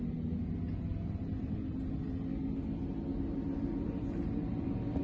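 Cabin noise of a Trolza-5275.06 Optima trolleybus under way: a steady rumble of the ride with a few faint held tones.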